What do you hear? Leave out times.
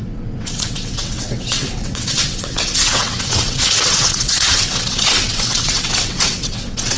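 Hockey card packs being opened and sorted by hand.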